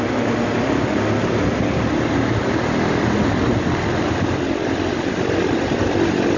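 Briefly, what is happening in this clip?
36-inch Global Industrial tilt blower fan spinning up to speed.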